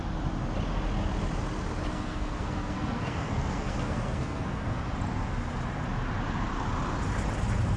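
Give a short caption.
Street traffic: cars driving past on a road, a continuous rumble and tyre noise.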